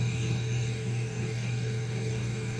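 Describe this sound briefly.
Electric hair trimmer buzzing steadily with a constant low hum as it edges the hair around an ear.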